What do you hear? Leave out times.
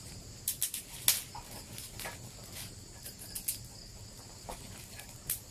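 Wood fire of dry sticks and twigs crackling, with irregular sharp snaps and pops.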